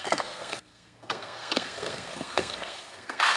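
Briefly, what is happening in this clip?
Skateboard wheels rolling across a vert ramp, with several sharp clacks of the board hitting the deck and coping.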